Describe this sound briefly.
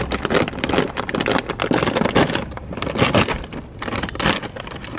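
Crinkly plastic snack bag of Bingo Mad Angles being handled and shaken, with the crisps spilling out onto a ceramic plate.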